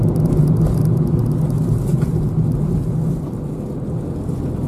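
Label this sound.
car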